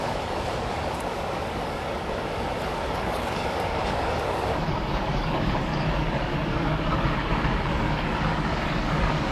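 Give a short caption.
Class 58 (Baden G 12) three-cylinder 2-10-0 steam locomotive working hard with a freight train: a continuous rush of exhaust and running gear.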